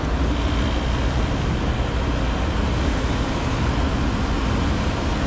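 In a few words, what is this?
plastic bag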